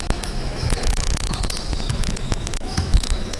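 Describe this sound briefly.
A basketball bouncing on a hardwood court floor, with sneakers squeaking.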